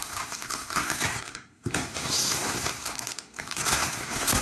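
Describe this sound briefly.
Thin plastic mailer bag and clear plastic sleeve crinkling and rustling in irregular bursts as a parcel is unwrapped and a folded shirt is slid out.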